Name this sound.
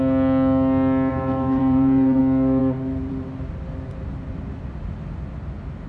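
ship horn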